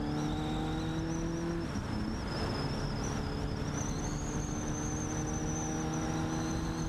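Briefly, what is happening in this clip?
Honda CBR1000RR inline-four engine pulling hard under acceleration, its pitch climbing steadily.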